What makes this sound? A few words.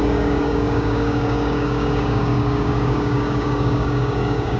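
road roller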